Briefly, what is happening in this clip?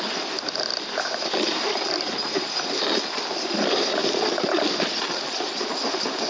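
A dog sled running behind its dog team on a snow trail: a steady hiss of the runners on snow, with many short knocks and rattles from the sled and the dogs' feet.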